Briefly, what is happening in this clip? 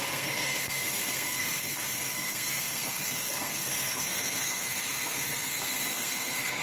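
Large belt-driven sawmill band saw running steadily.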